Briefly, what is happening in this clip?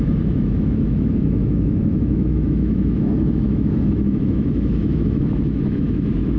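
Sport motorcycle's engine running over a steady low rumble as the bike rolls off slowly.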